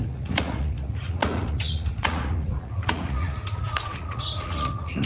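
A series of sharp knocks, four about a second apart and one more after a pause near the end, over a steady low rumble.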